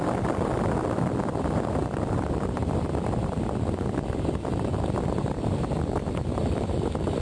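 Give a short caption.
Wind buffeting the microphone: a loud, steady rumbling noise.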